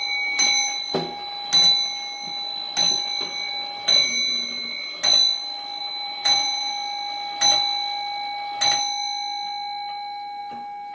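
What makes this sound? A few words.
clock bell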